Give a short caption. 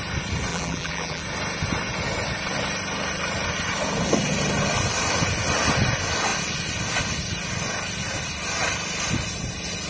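Pressure washer running, its jet of water spraying onto rubber car floor mats on wet concrete: a steady hiss of spray over a machine hum.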